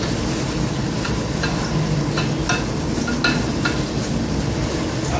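A plastic bag rustling and crinkling as flour is shaken out of it into a bowl, with a few sharp crackles near the middle, over a steady low background rumble.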